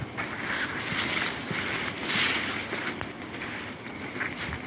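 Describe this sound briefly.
Footsteps and the rustle of dense weeds and leafy undergrowth brushing past while walking along an overgrown forest path.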